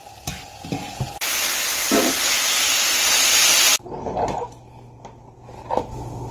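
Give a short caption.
Thinly sliced steak and puréed onion frying in a skillet.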